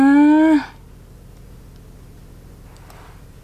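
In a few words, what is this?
woman's voice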